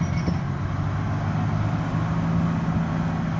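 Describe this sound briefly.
Heavy diesel engine running steadily at a constant pitch, with a few faint clicks.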